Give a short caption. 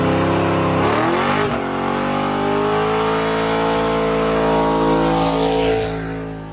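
Chevrolet squarebody pickup's engine revving hard and held at high revs through a burnout, with the rear tires spinning on the pavement.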